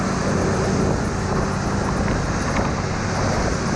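Old Mercedes-Benz truck's diesel engine running steadily as the truck drives along, close by, with road and traffic noise.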